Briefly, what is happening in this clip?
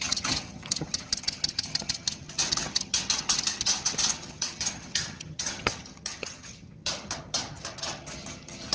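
Airsoft rifles firing in bursts of rapid clicks, several guns rattling away at once and pausing between strings of shots.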